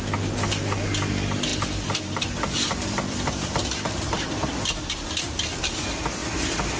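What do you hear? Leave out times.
Metal spatula scraping and clanking against an aluminium wok as fried rice is stir-fried, in quick irregular strokes, over a steady low rumble.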